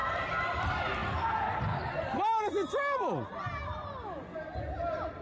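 A basketball bouncing on a hardwood gym floor during play, over a steady murmur of crowd voices in a large echoing gym. The loudest moment is a short burst of shouting about two seconds in.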